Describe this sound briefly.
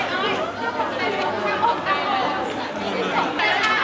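Several people talking at once: the overlapping chatter of a small crowd in a large hall, with no single voice standing out.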